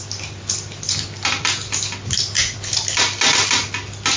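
Aluminium foil around a baked potato crinkling in a series of irregular crackles as hands squeeze and press it while stuffing the potato with cheese.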